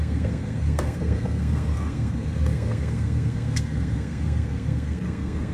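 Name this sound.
rumble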